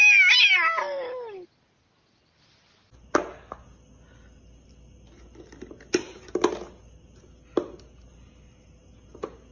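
A domestic cat's long, drawn-out meow, holding its pitch and then sliding down as it ends about one and a half seconds in. After a pause come about six sharp taps and knocks, spaced irregularly, as a cat nudges a paper drink cup on a wooden floor.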